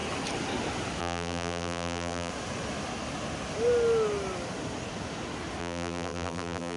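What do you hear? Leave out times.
Shallow river rushing steadily over rocks and small cascades.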